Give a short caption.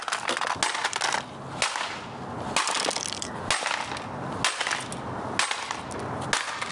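A hammer repeatedly smashing a plastic toy refrigerator.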